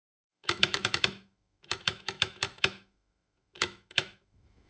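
Keys being typed: a quick run of about six key clicks, a second run of about seven, then two more clicks.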